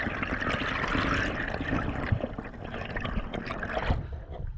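Water rushing and bubbling over an underwater action camera as a freediver swims, thick with small ticks and pops. About three and a half seconds in, as the camera breaks the surface, it turns to a quieter, duller wash.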